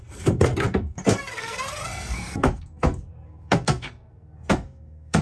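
Wooden closet shelves being worked loose and lifted out of the cabinet: a series of irregular knocks and clunks of wood on wood, about ten of them, with a short wavering whine about a second in.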